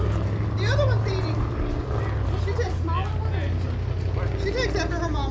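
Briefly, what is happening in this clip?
Indistinct voices of several people talking and calling out across the field, over a steady low hum.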